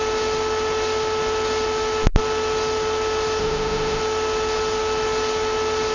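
Steady electrical hum: one unchanging mid-pitched tone with fainter higher tones over a hiss, briefly cutting out about two and a half seconds in.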